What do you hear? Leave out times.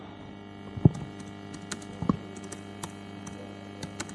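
Scattered keystrokes on a computer keyboard as a short terminal command is typed, over a steady electrical mains hum.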